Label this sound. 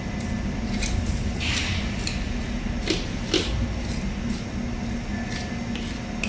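knife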